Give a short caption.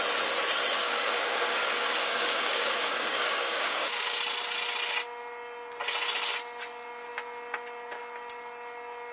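Hand sanding on the edge of a laminated plywood panel: short, scattered rubbing strokes.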